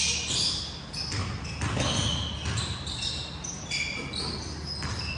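Basketball game on a gym court: a ball bouncing and players' sneakers giving short high squeaks on the floor, echoing in the large gym.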